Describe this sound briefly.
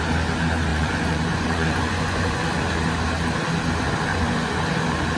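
Greenhouse exhaust fan and circulating fan running steadily: a low, even electric motor hum under a constant rush of moving air.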